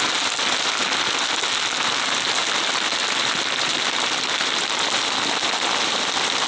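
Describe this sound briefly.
Food frying in hot oil.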